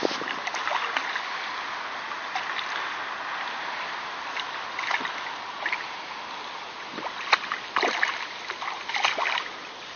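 Hooked fish splashing at the water surface as it is played in toward the bank: faint, scattered splashes and small knocks over a steady background hiss.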